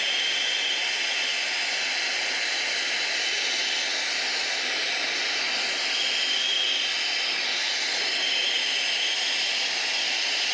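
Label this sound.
brazing torch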